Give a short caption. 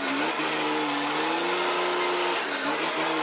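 Mercedes-Benz truck's diesel engine held at high revs as it strains to drive through deep mud.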